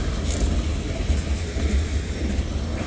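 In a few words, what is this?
freight train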